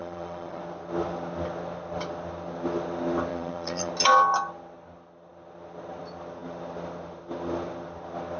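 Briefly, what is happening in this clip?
A steady mechanical hum made of several level tones runs throughout, the sound of a machine running in the shop.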